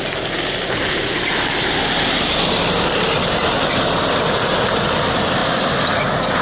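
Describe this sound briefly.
A motor vehicle passing along the road.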